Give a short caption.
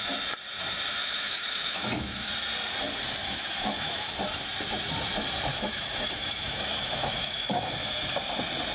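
Steady hiss of escaping steam from a small 1918 Henschel narrow-gauge steam tank locomotive.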